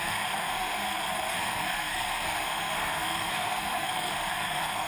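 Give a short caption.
Snowmobile running at speed along a snowy trail: steady engine and track noise mixed with a rush of wind, picked up by a camera mounted on the sled.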